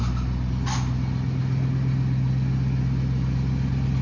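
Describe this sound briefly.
Square-body pickup truck's engine running at low speed while the truck tows another vehicle on a strap.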